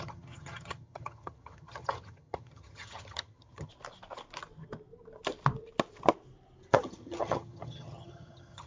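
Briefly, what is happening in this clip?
A cardboard hockey card box and its foil card packs being handled and opened by hand: crinkling and tearing of wrappers and cardboard, with many small clicks and taps.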